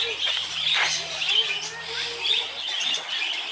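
A chorus of many small birds chirping and twittering, short high notes overlapping continuously, with one sharp, louder sound about a second in.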